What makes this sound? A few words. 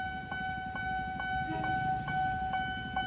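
crossing bell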